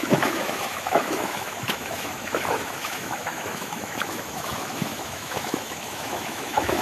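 Footsteps wading and splashing through a shallow rocky stream, in irregular sloshes over the steady sound of running water.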